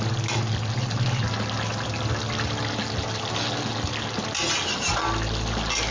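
A metal spoon stirring and spooning mustard-gravy fish curry in an aluminium kadai, the gravy sloshing. The spoon knocks and scrapes sharply against the pan about half a second in, and a few more times near the end, the loudest of them.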